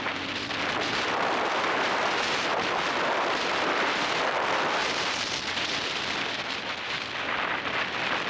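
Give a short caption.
Wind buffeting the microphone of a motorcycle-mounted action camera at riding speed on a dirt road, with the BMW R1200GS running underneath.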